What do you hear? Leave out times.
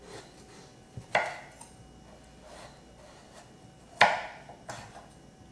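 Kitchen knife chopping a kabocha squash into wedges on a wooden cutting board.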